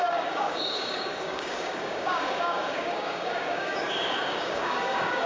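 Arena crowd noise: many voices chattering and shouting at once, echoing in a large hall, with a couple of short high-pitched calls.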